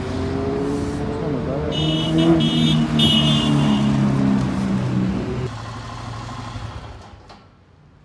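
Road traffic: motor vehicle engines passing, rising and falling in pitch, with three short high-pitched tones about one and a half seconds in. The sound fades away over the last few seconds.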